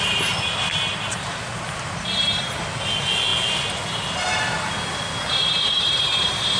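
Road traffic of three-wheeled auto-rickshaws and motorbikes: engines running low and steady underneath, with short high-pitched horn beeps sounding every second or two.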